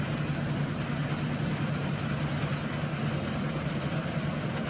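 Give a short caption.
Claas Lexion 450 combine harvester running steadily while harvesting: a constant engine hum over a wide rushing noise.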